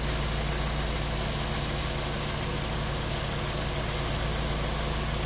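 Honda B18B1 1.8-litre four-cylinder engine idling steadily, with the A/C compressor engaged and running after a fresh refrigerant charge.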